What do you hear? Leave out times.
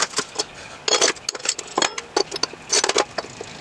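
Scrap steel engine parts clinking and clattering as they are handled: loose metal bits rattling in a galvanized bucket.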